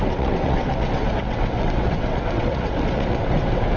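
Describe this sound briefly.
Racing bicycles sprinting on roller trainers: tyres and roller drums spinning at high speed in a steady, loud whirring rumble.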